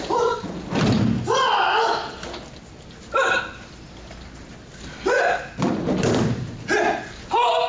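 Heavy thuds of a body landing on a gym mat from diving breakfall rolls, with a martial artist's short sharp shouts between them; the loudest thud comes about a second in, and two more land close together near six seconds.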